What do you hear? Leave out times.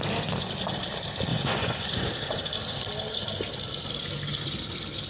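Water splashing and gushing as a steady hiss.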